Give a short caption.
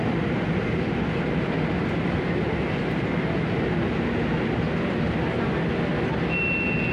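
Metro train carriage running, heard from inside: a steady rumble of wheels and running gear.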